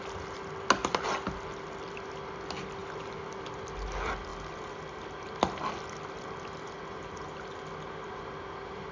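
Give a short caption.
Fettuccine being tossed with tongs in a creamy sauce in a nonstick frying pan: wet stirring, with a few sharp clicks of the tongs against the pan, over a steady hum.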